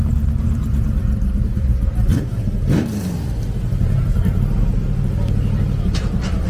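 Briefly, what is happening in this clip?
A car engine running steadily at idle close by, a loud low rumble.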